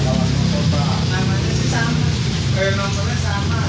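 Steady low rumble of an engine running, with indistinct voices over it.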